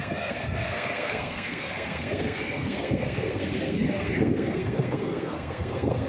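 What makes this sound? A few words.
surf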